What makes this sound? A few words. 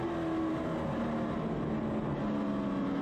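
race car engine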